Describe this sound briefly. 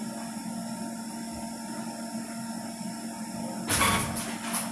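Sharp AR-6031NV copier running steadily with a constant whir and hum while it stirs fresh developer during its automatic developer adjustment.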